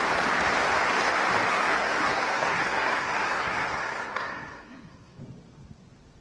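Snooker audience applauding a pot, the clapping fading away about four and a half seconds in.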